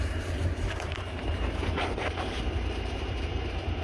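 Subaru WRX STI's turbocharged flat-four idling with a steady low rumble, with the car's air conditioning on. Two sharp clicks about a second in.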